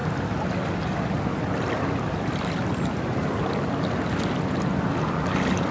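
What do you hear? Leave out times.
Steady lakeside ambience: a low, even rush of open-air water and wind noise.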